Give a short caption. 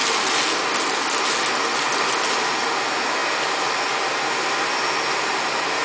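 Arizer Extreme Q vaporizer's built-in fan running steadily on high speed, blowing vapor into a plastic balloon bag. A few brief rustles of the bag's plastic break in.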